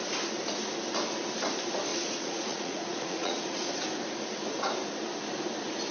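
A metal ladle and spatula scraping and clanking against a wok as noodles and vegetables are stir-fried, with sharp knocks every second or so over a steady hiss of frying.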